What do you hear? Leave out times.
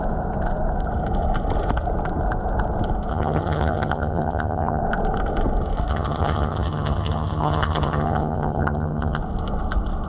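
Underwater sound picked up by a submerged action camera: a steady muffled rush of sea water with fine crackling clicks throughout and a faint low hum underneath.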